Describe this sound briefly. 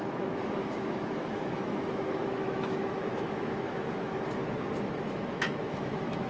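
Steady mechanical hum with one constant held tone from running equipment in a cinema projection room. A few light clicks come from hands working the film path of a 35mm projector during lacing.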